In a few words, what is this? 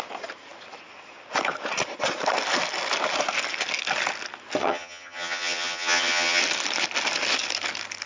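plastic bag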